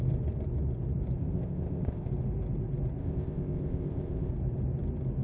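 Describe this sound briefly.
Car driving at a steady speed, heard inside the cabin: a steady low rumble of engine and road noise with no change in pitch.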